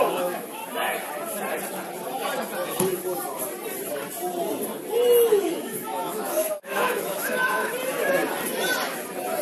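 Crowd chatter at a football match: several spectators and players talking and calling at once, with one louder call about five seconds in. The sound drops out for an instant about six and a half seconds in.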